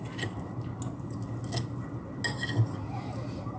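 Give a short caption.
Metal fork and spoon clinking and scraping against a ceramic plate while cutting up a boiled egg: several light, scattered clinks.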